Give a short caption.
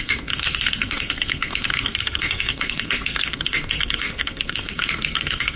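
Fast, continuous typing on a GHS.RAR custom mechanical keyboard with a full aluminium plate, GMK keycaps and lubed, broken-in Cherry Hyperglide MX Black linear switches. Keystrokes run together with a few brief pauses.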